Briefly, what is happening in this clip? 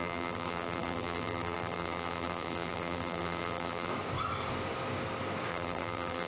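Hose-fed pet grooming blow dryer running steadily, a loud even rush of air with a high whine, as its nozzle is worked through a long-haired cat's fur.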